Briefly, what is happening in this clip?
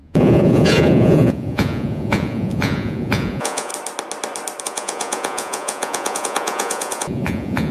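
Hand hammer striking a red-hot steel bar on an anvil, flattening scrap round bar.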